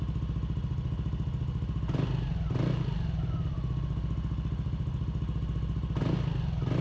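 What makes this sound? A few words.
scooter exhaust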